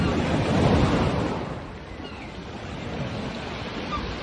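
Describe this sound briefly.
Sea waves breaking on a pebble beach, the surf swelling and washing back in six surges.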